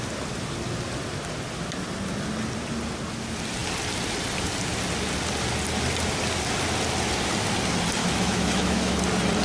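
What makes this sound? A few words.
rain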